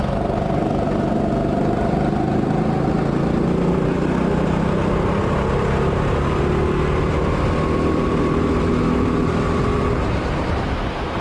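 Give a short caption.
Onboard sound of a kart's GX200 200cc single-cylinder four-stroke engine under race load, its pitch rising and falling as it accelerates down the straights and eases off into corners.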